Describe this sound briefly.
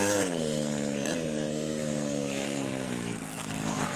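Motocross dirt bikes revving hard and passing, their engine pitch rising and falling again and again as riders accelerate and shift, often several engines at once.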